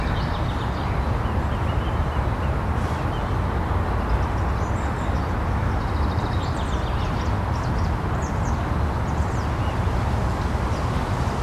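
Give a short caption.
Steady, quiet outdoor background rumble with faint, scattered bird chirps coming and going.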